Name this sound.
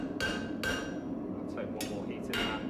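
hammer on anvil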